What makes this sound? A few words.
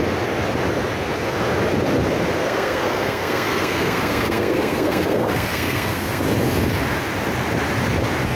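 ocean waves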